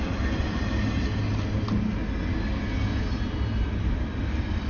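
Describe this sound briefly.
Empty double-stack intermodal well cars of a freight train rolling slowly past on the rails as the train slows toward a stop, a steady rumble of wheels on track.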